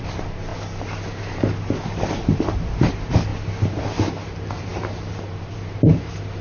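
Denim and cotton fabric being handled and folded on a tabletop: soft scattered rustling and brushing, with one short thump about six seconds in, over a low steady hum.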